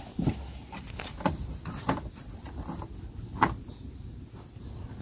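Hands and tools handling a serpentine belt and tensioner bar on a Ford Transit engine: a handful of light clicks and knocks, the sharpest about two-thirds of the way through, over a low steady hum.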